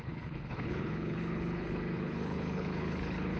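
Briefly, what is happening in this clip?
Sodi kart's engine heard onboard, running low with an uneven pulsing.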